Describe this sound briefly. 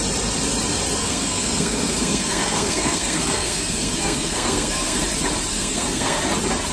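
Glassblowing bench torch flame hissing steadily.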